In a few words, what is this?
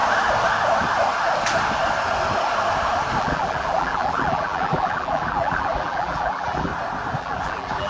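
siren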